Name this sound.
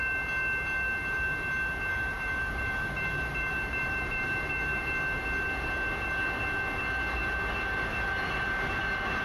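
freight train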